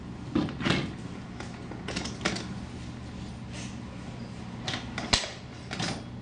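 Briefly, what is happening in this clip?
Metal clinks and knocks from a boat launching wheel set being handled and fitted onto its mounting brackets.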